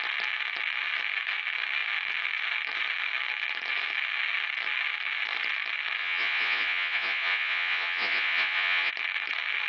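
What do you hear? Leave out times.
Steady crackling static hiss, like an untuned radio, thin-sounding and without bass.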